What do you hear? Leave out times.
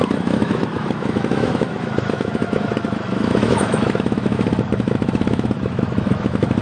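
Trials motorcycle engines running and blipped on the throttle as the bikes are ridden up stone steps.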